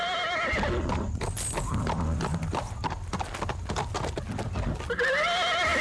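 A horse neighing twice, one wavering call about a second long at the start and another near the end, over a fast, steady clatter of hoofbeats.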